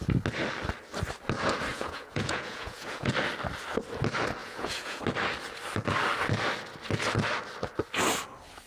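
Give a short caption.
Basketballs bouncing on a bare concrete floor: a run of sharp, irregular thuds, each ringing briefly off the metal walls.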